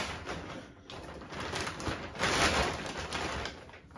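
Crinkling rustle of a large plastic bag being rummaged through by hand, in two stretches, the second one louder, fading out near the end.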